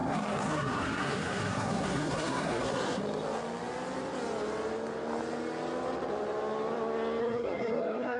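A Jeep SRT and a Ford Mustang launching side by side in a street drag race: engines revving hard with tyre skid noise for the first three seconds, then both pulling away down the street, their engine note climbing steadily in pitch as they accelerate.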